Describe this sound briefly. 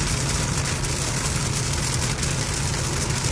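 Steady cabin noise of a Toyota car driving on a wet road in rain: a strong low road-and-engine rumble under a constant hiss of tyres on water and rain on the glass.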